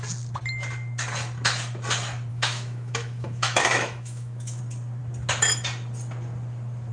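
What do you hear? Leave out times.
Irregular clinks and clatter of cutlery against plates and dishes.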